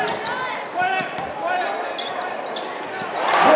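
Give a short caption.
Basketball bouncing on a hardwood gym floor amid scattered voices in a large echoing gym.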